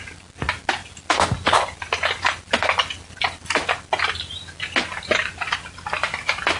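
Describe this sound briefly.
Dry crackling and rustling.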